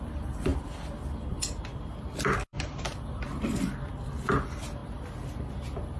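Kitchen knife slicing through peeled potatoes and knocking on a wooden cutting board: three separate knocks about two seconds apart, the middle one loudest.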